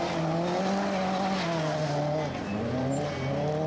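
Rally car's engine running hard at high revs as the car slides across loose gravel. The engine pitch drops briefly at the start and again about two and a half seconds in, then climbs back up.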